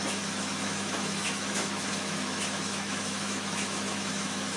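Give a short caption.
Hotpoint front-loading washing machine running a wash with a towel in the drum.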